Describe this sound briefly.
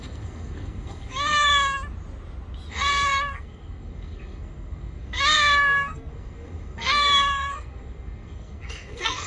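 A cat meowing over and over.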